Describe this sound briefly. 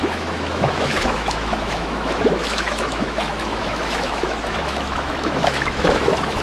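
Sea kayak being paddled: the Werner paddle blades dip and splash into the lake on alternating sides at a steady pace, with water washing along the hull.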